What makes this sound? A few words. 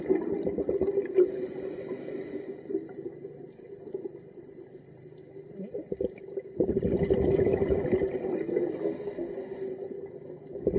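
scuba regulator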